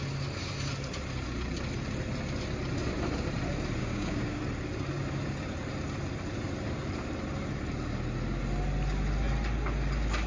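Diesel engine of a concrete pump truck running steadily, its low rumble growing stronger over the last few seconds.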